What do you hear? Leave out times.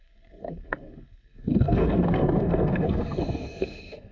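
Scuba diver breathing underwater through a regulator.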